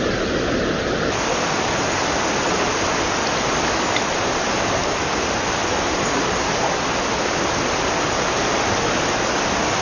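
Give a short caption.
A rocky mountain stream rushing over stones and shallow riffles: a steady, unbroken rush of water.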